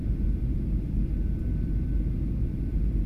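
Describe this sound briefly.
Steady low rumble of engine and airflow noise inside the cabin of a Skymark Boeing 737-800, heard from a window seat over the wing during the approach descent.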